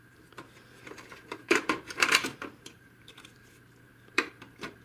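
Plastic parts of an HP DeskJet 2130 inkjet printer clicking and rattling by hand as an internal assembly is worked loose and lifted out: a burst of clatter about one and a half seconds in, then two sharp clicks near the end.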